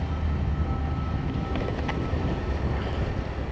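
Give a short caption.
Steady engine and wind noise of a motorcycle on the move, the engine's low drone under a constant rush of air.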